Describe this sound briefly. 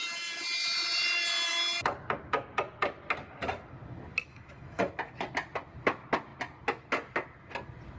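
Pneumatic cut-off wheel whining as it cuts through car-body sheet metal.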